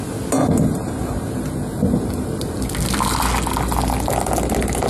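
Thick blended soup pouring from a stainless steel soup-maker jug into a ceramic bowl, starting about three seconds in, after two short knocks.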